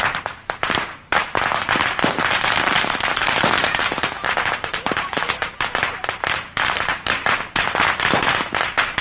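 Long strings of firecrackers hung on tall poles going off in a rapid, unbroken run of sharp bangs, many a second.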